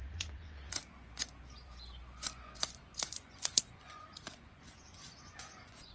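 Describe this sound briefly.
A knife trimming the membrane and fat off a raw bull leg, giving a run of short, sharp clicks and snips.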